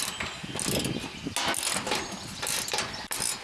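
Irregular metallic clicks and rattles from a metal mechanism on a diamond-plate truck tool box being worked by hand, with one sharper click partway through.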